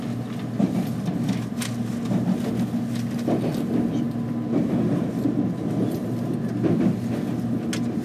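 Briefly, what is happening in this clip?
Steady hum of a JR Kyushu 787-series electric express train standing at the platform with its doors open, its onboard equipment running.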